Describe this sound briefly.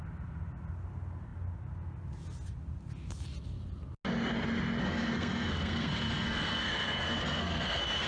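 Distant drone of a four-engine propeller bomber.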